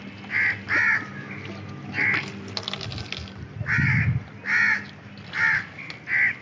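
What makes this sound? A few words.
animal call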